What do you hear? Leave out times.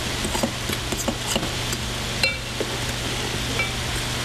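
Ground turkey sizzling in a cast iron skillet with a steady hiss, while a spoon scrapes and clinks against a ceramic bowl at scattered moments, stirring instant mashed potatoes mixed with boiling water.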